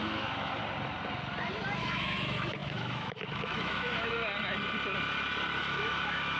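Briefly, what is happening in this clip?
Motor scooter running along the road, its engine steady under wind rushing over the microphone.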